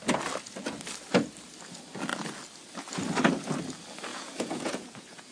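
Footsteps on gravel and the rear door of a van being unlatched and swung open, then handling in the cargo area: a string of irregular crunches, clicks and knocks.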